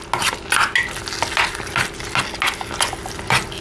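Metal spoon stirring thick mashed squash in a small Melissa & Doug stainless steel saucepan. It makes a quick, uneven run of clinks and scrapes against the pan, about three or four a second.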